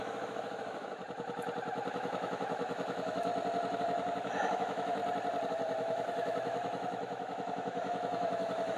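Motorcycle engine running with a steady, pulsing note as the bike pulls away and rides slowly along.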